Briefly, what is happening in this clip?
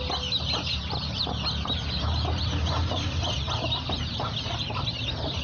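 Newly hatched chicks peeping.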